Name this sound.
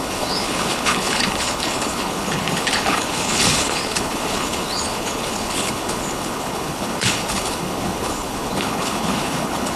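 handling gear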